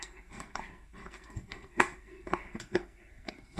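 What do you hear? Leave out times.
Irish wolfhound gnawing a bone held out in a hand.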